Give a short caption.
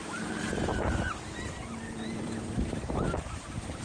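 Small speedboat under way on choppy water.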